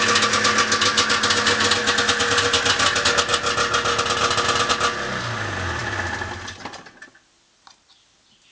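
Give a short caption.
1989 Arctic Cat El Tigre 440 snowmobile's two-stroke engine running steadily at idle in a garage.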